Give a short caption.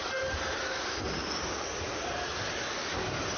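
Electric radio-controlled racing trucks running laps on a carpet track, their motors whining up and down in pitch.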